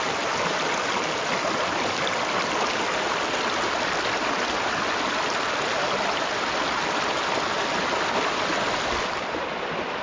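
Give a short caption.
Mountain stream water rushing steadily over rocks, heard close up.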